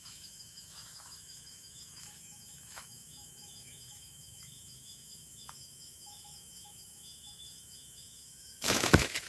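Night insects trilling steadily and faintly in several high pitches. Near the end, about a second of loud rustling and crackling as leafy branches are handled.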